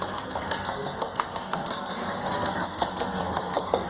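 A parrot's claws and beak clicking and scratching on a hard floor as it scuffles with a plush toy: rapid, irregular clicks, several a second, over a low hiss.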